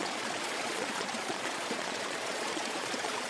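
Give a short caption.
A small forest stream cascading over mossy boulders in a stepped waterfall: steady rushing and splashing water with a continuous gurgle.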